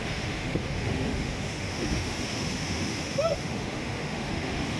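Sea surf breaking and washing around a rock breakwater: a steady rush of waves. A short faint call rises briefly over it about three seconds in.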